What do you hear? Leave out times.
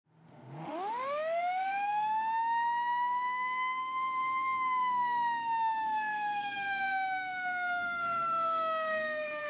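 Fire engine sirens. First a wail falls slowly in pitch and fades as the engine drives off.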